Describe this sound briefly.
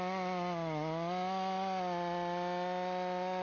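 Ported Farmertec G660 two-stroke chainsaw (a Stihl 660 clone) at high revs, cutting through a large stump. Its note dips under load and climbs back again and again.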